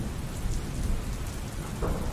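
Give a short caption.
Steady heavy rain with thunder rolling through.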